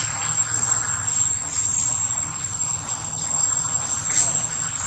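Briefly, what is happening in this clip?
Insects chirring in the surrounding vegetation: a steady, high-pitched drone, with a few faint scattered clicks over it.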